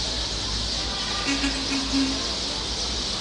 up in the tree - the same rush like at the bottom